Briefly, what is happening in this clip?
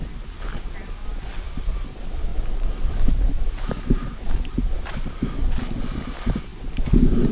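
Footsteps crunching on desert gravel as someone walks steadily, over a low rumble of wind on the microphone.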